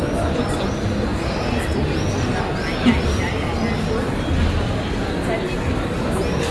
Aarau, Pelzgasse, evening, Schweiz - Pelzgasse1
Continuation of the evening walk through the quiet streets of Aarau, some talks, some water.
Aarau, Switzerland, 28 June